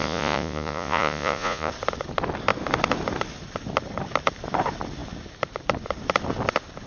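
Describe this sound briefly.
Wind rushing over an action camera's microphone during a downhill ski run, mixed with the hiss and scrape of edges over packed snow. The loudness swells and falls throughout.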